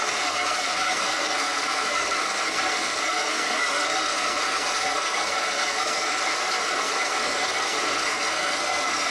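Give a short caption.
Battery-powered motor of a 1968 Suzy Homemaker toy washing machine running steadily, driving its agitator through the wash water.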